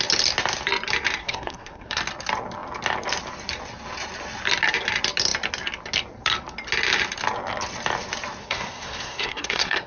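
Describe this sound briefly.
A wooden marble machine running: 17 mm glass marbles click and clack along wire rails and wooden tracks and knock against each other in a near-continuous patter.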